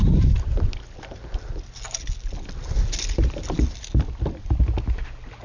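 Low wind rumble on the microphone, with a few sharp knocks, as of gear or a hull on a small boat, about three to four seconds in.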